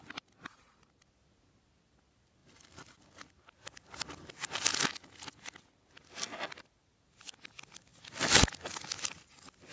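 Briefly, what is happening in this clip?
Foil-lined plastic Nutella Biscuits pouch crinkling and rustling as it is handled and its open top is worked. The crinkling is irregular.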